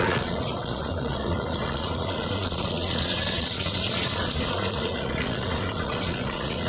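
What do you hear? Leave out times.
Hot oil sizzling and crackling steadily as stuffed luchi parcels deep-fry in a karahi, with the hiss swelling louder a few times. A steady low hum runs underneath.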